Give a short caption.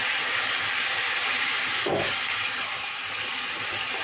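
Chicken pieces sizzling in an aluminium frying pan.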